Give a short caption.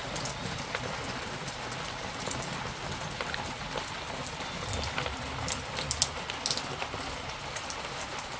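Light rain falling, a faint steady hiss with scattered ticks of drops striking hard surfaces.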